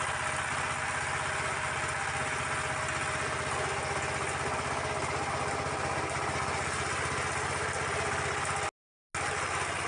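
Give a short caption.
VST Shakti 130 DI power tiller's single-cylinder diesel engine running steadily under load while its rotary tines churn the soil.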